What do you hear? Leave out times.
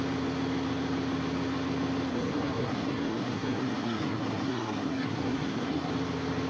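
A steady mechanical drone.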